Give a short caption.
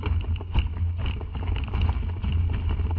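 Mountain bike descending a rough dirt downhill trail at speed, heard from a camera mounted on the rider: a steady rumble of wind on the microphone, with frequent knocks and clatters as the bike rattles over bumps and roots.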